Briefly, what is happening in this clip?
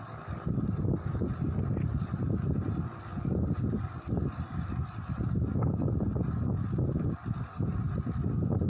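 Wind rumbling and buffeting on the microphone of a camera mounted on a moving road bike, with a few brief lulls.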